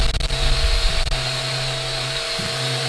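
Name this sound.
orbital sander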